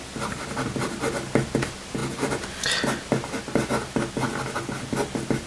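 Marker pen writing on paper: a run of short, faint scratchy strokes as letters are drawn.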